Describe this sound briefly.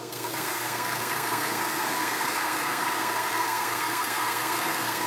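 Flatmaster drum sander running with a steady motor hum.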